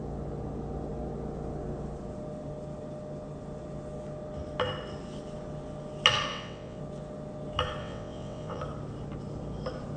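Wooden rolling pin knocking and rolling on a granite pastry board while flour tortilla dough is rolled out: about five sharp, briefly ringing clacks, the loudest near the middle, over a steady low hum.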